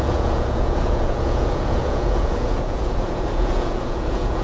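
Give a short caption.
Straight-piped Caterpillar 3406E inline-six diesel in a semi truck, running steadily on the road with a low exhaust drone.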